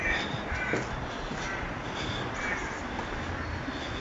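Crows cawing: a string of short, repeated caws, about one or two a second.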